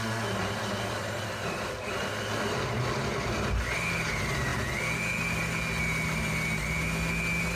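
Hamilton Beach Scovill Insta Blend 14-speed countertop blender running, chopping spinach, arugula, apple, cucumber and pineapple into a green smoothie. About four seconds in, a button press steps the motor up to a higher speed, with a brief knock, and the motor then runs at a higher pitch with a steady high whine.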